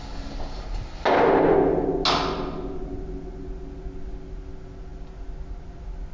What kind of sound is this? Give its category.
Sound effects > Objects / House appliances